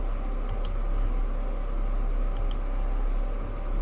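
A computer mouse double-clicking twice, once just under a second in and again about two and a half seconds in, over a steady low hum.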